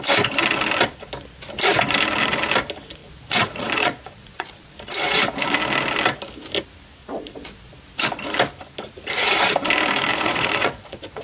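Rotary telephone dial being pulled round and released, digit after digit. Each return runs as a short, faint whirring rattle of pulse clicks, about six in all with short pauses between.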